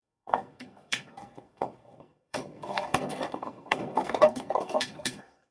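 Small steel nails clinking and rattling on the top of a plywood speaker box as they are scattered and picked through by hand. A few separate knocks and clicks come first, then a denser clatter of nails from about halfway in.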